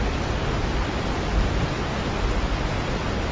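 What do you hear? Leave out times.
Heavy rainstorm: a steady, even hiss of downpour with an uneven low rumble beneath it.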